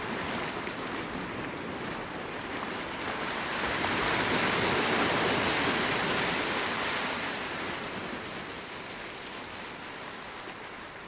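Surf noise of a wave washing in: a steady rush that swells to a peak about five seconds in and slowly ebbs away.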